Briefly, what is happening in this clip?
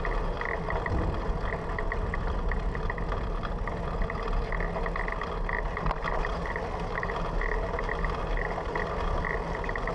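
Bicycle rolling along a paved path, picked up by a camera on the handlebars.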